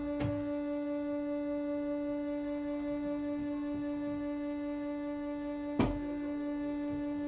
Sound Room In Marjaniemi, Hailuoto, Finnland - line tilt installation 04
Hailuoto, Finland